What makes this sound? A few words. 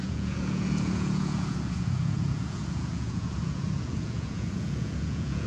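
background noise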